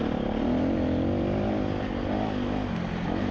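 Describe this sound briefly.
Off-road motorcycle engine running while riding a loose gravel track, repeatedly revving up and easing off, with the tyres crunching over stones.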